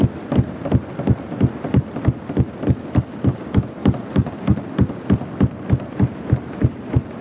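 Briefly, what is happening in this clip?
Assembly members thumping their desks in unison as applause.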